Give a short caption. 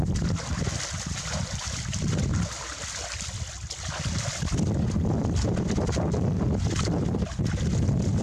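Muddy water splashing and sloshing as people thrash their hands through a shallow ditch grabbing for fish, over a heavy rumble of wind on the microphone.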